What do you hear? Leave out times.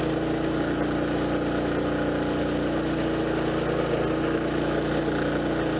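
Motorcycle engine running steadily while riding.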